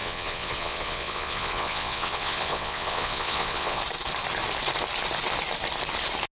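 Baursak dough rounds deep-frying in hot oil in a pan: a steady sizzle with fine crackling that grows a little louder as more pieces go in. It cuts off abruptly near the end.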